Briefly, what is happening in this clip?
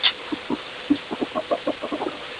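Young ferret dooking.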